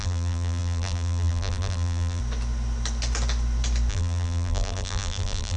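Computer keyboard being typed on in short runs of keystrokes with brief pauses between, over a steady low hum.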